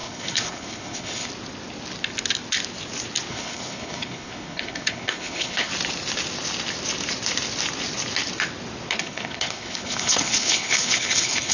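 Handling of a small plastic wiper switch assembly: scattered light clicks and taps, then a stretch of rustling near the end.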